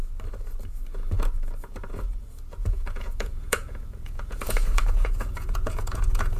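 Screwdriver backing a face mask screw out of its T-nut on a Schutt football helmet: irregular small clicks and scrapes of metal against the plastic shell, a little louder about four and a half seconds in.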